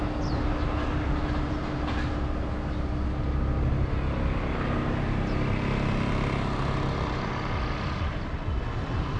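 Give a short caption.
Road traffic noise with a steady low rumble and hum.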